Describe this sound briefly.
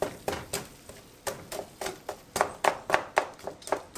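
Wooden spoon stirring frozen peas into thick, creamy chicken pot pie filling in a nonstick skillet.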